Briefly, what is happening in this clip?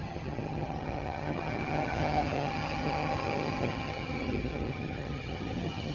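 DSB passenger train (IC4 unit with a Vectron electric locomotive and coach) running through the station.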